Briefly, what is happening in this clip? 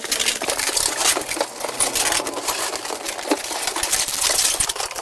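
Latex modelling balloons rubbing and creaking against each other and against hands as they are twisted and woven into a rainbow arch: a dense, steady run of small crackles and rubs.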